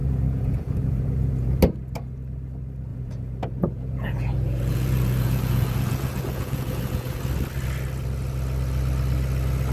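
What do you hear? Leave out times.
2010 Mustang GT's 4.6-litre V8 idling steadily.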